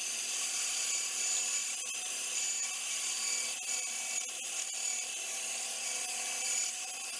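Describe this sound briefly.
14-inch bandsaw running steadily while its blade cuts through a thin wooden blank on a circle-cutting jig, trimming off the blank's corners to rough out a circle.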